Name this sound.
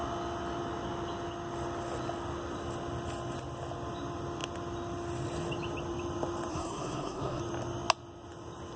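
hum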